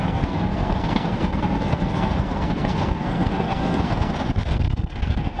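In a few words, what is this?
steam train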